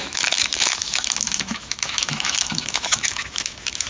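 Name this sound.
foil wrapper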